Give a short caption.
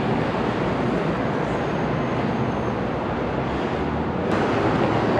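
Steady city street noise of passing traffic and wind on an action camera's microphone.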